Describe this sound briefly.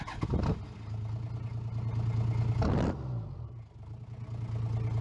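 Silence.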